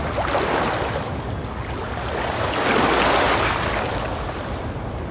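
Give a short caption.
Small waves washing up onto a pebble shore.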